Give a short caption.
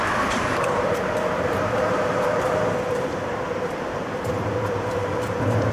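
Steady rumble of vehicles passing over the bridge deck overhead, with a faint steady hum and scattered light clicks.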